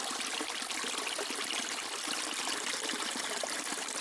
Saint-Savournin, France - Le Merlançon s'enfonce dans les profondeurs
a proximité du GR2013, le Merlançon affulent du fleuve Huveaune va disparaitre de son lit en surface. Il faudra attendre les prochaines pluies pour le voir et l'entendre rouler ses flots comme autrefois du temps de nos anciens.
Near the GR2013, the Merlançon river affluent of the Huveaune river disappears from its bed on the surface. It will be necessary to wait until the next rains to see it and to hear it roll its waves as formerly in the time of our ancients.
19 January 2017